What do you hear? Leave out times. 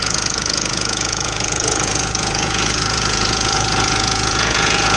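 Tractor engine running steadily and driving a Jinma 8-inch PTO wood chipper.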